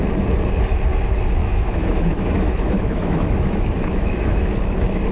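Wind rushing over the microphone and tyre rumble from a mountain bike riding at speed downhill. A loud, steady noise that is heaviest in the low end.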